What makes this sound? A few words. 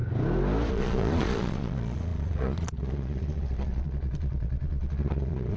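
UTV engine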